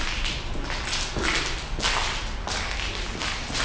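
Footsteps at a steady walking pace, each step a short scuff or swish, about one every two-thirds of a second.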